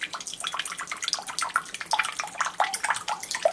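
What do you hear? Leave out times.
Vinegar poured from a bottle into a glass measuring cup, glugging and splashing, in two long pours.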